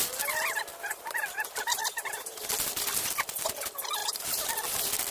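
Domestic fowl giving short calls over and over, over water splashing and plastic dish racks knocking as they are rinsed and shaken out in a basin.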